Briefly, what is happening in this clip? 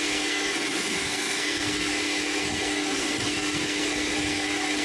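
Belt grinder running while a pattern-welded steel knife blank is pressed against the abrasive belt to grind out the blade's profile: a steady motor hum under a rasping grind.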